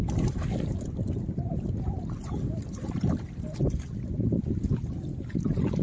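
Wind rumbling on the microphone and water lapping at the shoreline rocks, with a hooked fish splashing at the surface toward the end.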